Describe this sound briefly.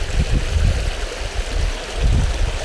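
Creek water rushing over rocks: a steady hiss with irregular low rumbling.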